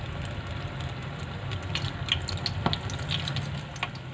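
Besan-battered stuffed green chillies deep-frying in hot oil in a kadhai: a steady sizzle with scattered crackles and pops.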